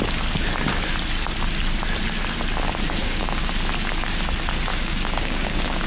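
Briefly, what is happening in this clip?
Light rain falling steadily, with scattered sharp ticks of drops landing close by.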